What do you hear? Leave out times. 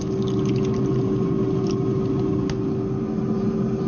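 A steady low machine hum with one constant tone, such as a kitchen fan or appliance motor, under scattered clicks and crinkles of plastic sauce sachets being handled and squeezed into bowls.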